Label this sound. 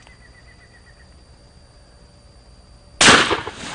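shotgun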